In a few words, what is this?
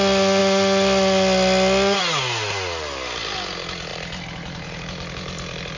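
chainsaw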